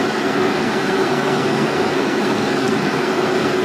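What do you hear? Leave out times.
Steady rushing hiss of a large stainless-steel pot of wort coming to the boil on a gas hob while it is stirred.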